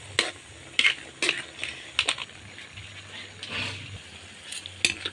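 A cooking utensil scraping and knocking against an aluminium wok as crab and young jackfruit are stirred in simmering coconut milk: a series of short, sharp strokes, irregularly spaced, with a pause in the middle.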